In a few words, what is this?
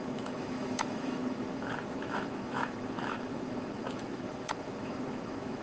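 mouse click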